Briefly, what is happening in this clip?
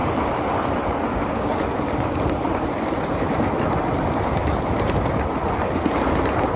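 Cars of a 7.5-inch gauge live steam ride-on train rolling along the track, heard from aboard. The wheels make a steady rumble with scattered light clicks.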